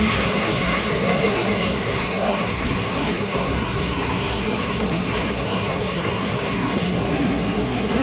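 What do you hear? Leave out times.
KRL electric commuter train running along the track, heard from inside the carriage.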